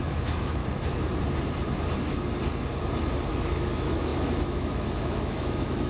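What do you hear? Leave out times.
Loaded coal train rolling past: steady rumble and rail noise of the cars, with rapid clicking of wheels over the rail.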